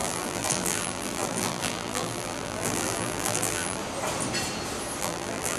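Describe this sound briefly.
Car assembly line noise.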